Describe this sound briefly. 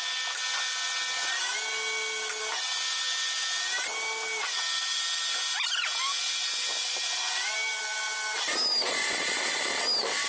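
Power tools cutting hardwood.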